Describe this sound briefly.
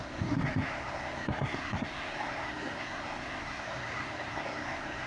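Steady running water from a garden koi pond.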